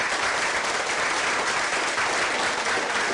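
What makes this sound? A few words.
applause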